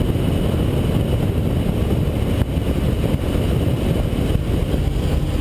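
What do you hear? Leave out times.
Yamaha DT 200R two-stroke single-cylinder motorcycle ridden hard on a track, heard onboard under heavy wind rush on the microphone.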